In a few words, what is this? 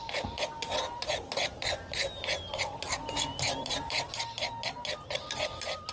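spoon scraping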